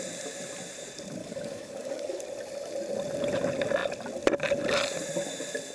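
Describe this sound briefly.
Scuba diver's breathing heard underwater.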